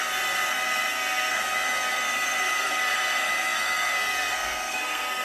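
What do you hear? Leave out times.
Craft embossing heat gun blowing steadily, a fan hum with a constant whine, as it melts copper embossing powder on cardstock.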